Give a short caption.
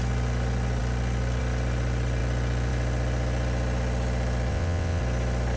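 Vibratory bowl feeder of a rivet counting-and-batching machine switching on with a click and running with a steady electric hum and the rattle of small rivets as it feeds a 1,000-count batch by weight.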